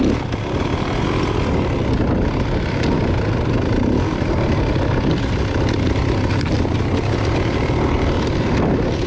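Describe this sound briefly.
Beta Xtrainer two-stroke enduro motorcycle engine running under way, its revs mostly steady with small rises and falls.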